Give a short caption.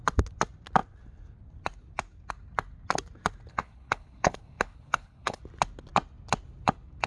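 Carving axe chopping into a cherry wood spoon blank.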